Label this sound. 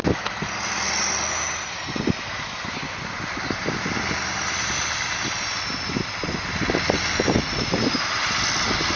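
truck engine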